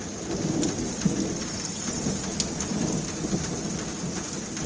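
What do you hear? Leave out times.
Heavy downpour of a thunderstorm falling steadily, with thunder rumbling again and again.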